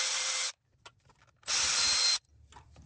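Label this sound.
electric ratchet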